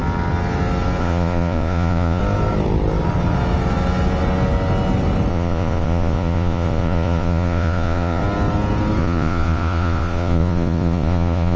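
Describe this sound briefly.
Motorcycle engine heard from the rider's seat, accelerating through the gears.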